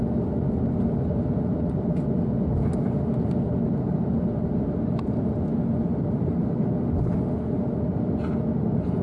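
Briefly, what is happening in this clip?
Cabin noise inside an Airbus A350-900 taxiing: a steady rumble of the Rolls-Royce Trent XWB engines at taxi power with a constant hum.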